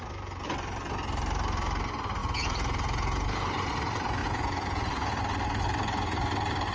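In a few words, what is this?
tractor engine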